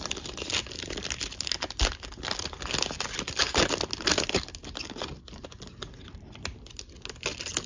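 A Topps baseball card pack's shiny foil wrapper being torn open and crinkled by hand: a dense crackling that dies down for a couple of seconds late on, then picks up again near the end.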